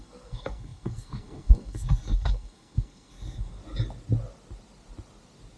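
Footsteps in snow and trekking-pole taps: an irregular series of muffled low thumps, with a few sharper clicks in the middle.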